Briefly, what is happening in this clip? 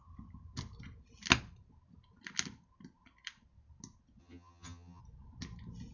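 Irregular sharp clicks and taps of small parts being handled: a screwdriver, screw and thin washer knocking against a chainsaw's plastic recoil starter housing.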